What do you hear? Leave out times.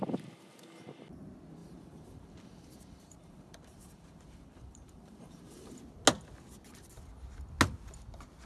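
BMW E46 plastic front door trim panel being tugged and pushed against the door.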